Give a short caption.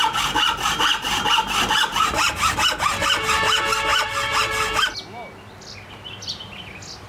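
Hand hacksaw cutting through a wooden board with quick, even back-and-forth strokes: the blade scrapes and rings on each stroke.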